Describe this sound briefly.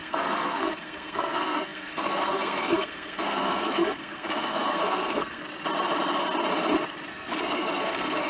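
Mini lathe boring out the compound slide casting: the cutting tool scrapes and rasps steadily inside the spinning casting's bore.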